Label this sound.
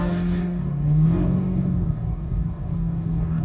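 car engine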